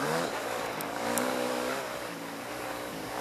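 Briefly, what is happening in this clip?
Yamaha motocross bike's engine revving up and down repeatedly as it is ridden hard round a dirt track, heard close up from a camera on the rider, with a few knocks.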